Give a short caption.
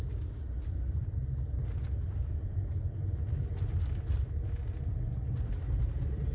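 Steady low rumble of a car's engine and tyres heard from inside the cabin while driving slowly in traffic.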